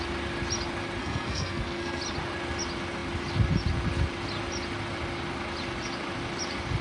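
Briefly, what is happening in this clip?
Level crossing audible warning alarms sounding, warning of an approaching train.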